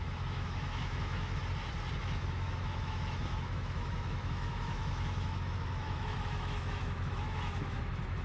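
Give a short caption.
Ford F450 pickup's engine running steadily.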